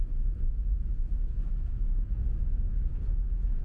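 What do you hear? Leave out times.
Airbus A380 cabin noise on approach to landing: a steady low rumble of airflow and engines.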